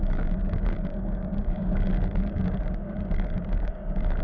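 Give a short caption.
Steady loud rush of wind and road noise picked up by a camera on a moving bicycle, with car traffic passing alongside.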